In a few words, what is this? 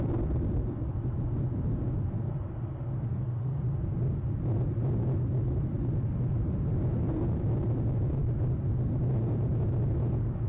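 rumble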